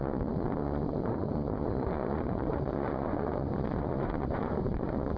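Wind buffeting the microphone: a steady, loud rumbling rush with no clear pitch.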